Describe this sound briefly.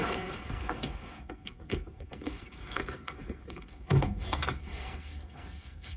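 Small tools and knife parts handled on a leather work mat: scattered sharp clicks and taps.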